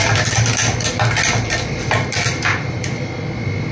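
Wooden hand churner (mathni) whisking lassi in a metal pot, its head knocking against the pot in quick, irregular clicks that stop about three seconds in.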